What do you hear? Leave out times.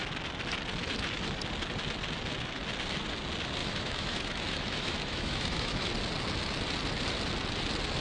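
Mountain bike tyres rolling over a loose gravel dirt track, a steady crunching hiss with scattered small clicks, under a low rumble of wind buffeting the camera microphone.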